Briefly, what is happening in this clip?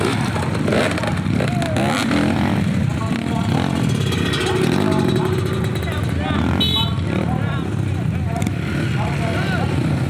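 Several dirt bike engines idling and revving as the bikes pull away one after another, with people's voices mixed in.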